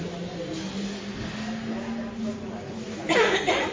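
Men's voices in the hall: a drawn-out voiced sound, then a loud, short vocal outburst about three and a half seconds in.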